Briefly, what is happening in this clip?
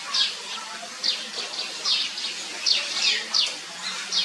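Birds chirping.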